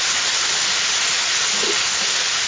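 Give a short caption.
Onion and spice paste frying in hot oil in a steel karahi, a steady sizzling hiss as it is stirred with a metal spatula.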